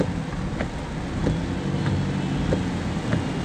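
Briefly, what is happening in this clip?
Vehicle engine running steadily, heard from inside the cab while driving through heavy rain on a flooded road, with rain hissing on the windscreen.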